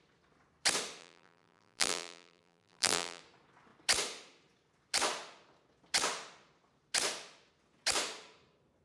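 Gel blaster with a DSG gearbox and M170 spring firing on semi-auto, nine single shots about a second apart, each a sharp crack with a short fading tail. It is being fired through a chronograph to measure FPS.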